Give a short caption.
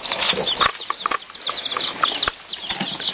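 A crowd of young chicks peeping nonstop.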